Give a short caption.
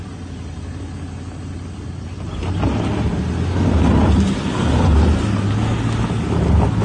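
Land Rover Discovery 4 engine pulling up a steep loose-dirt slope.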